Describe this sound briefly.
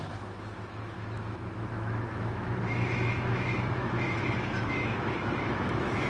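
Goods lorries and a van driving along a road toward the listener: a steady engine drone that grows louder as they come closer, over road noise.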